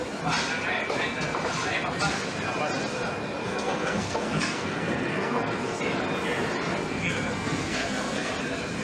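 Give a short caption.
CRRC Ziyang CDD6A1 diesel-electric locomotive running along metre-gauge track: a steady rumble of engine and wheels, with scattered clicks as the wheels pass over rail joints.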